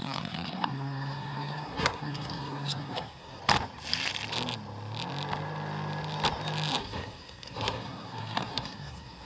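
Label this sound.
jet ski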